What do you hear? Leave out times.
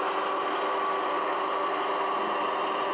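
Gauge 1 model train, a DB class 211 diesel locomotive with freight wagons, running past on the track: a steady mechanical hum that holds the same level throughout.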